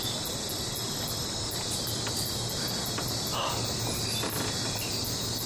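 Night-time insect chorus: crickets trilling steadily in several high layers, with an even rapid pulsing at the top. A couple of faint brief sounds come through midway.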